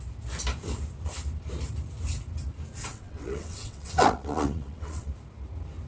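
Clothes and a travel bag rustling and knocking as they are handled during packing: short irregular rustles, loudest about four seconds in, over a low steady rumble.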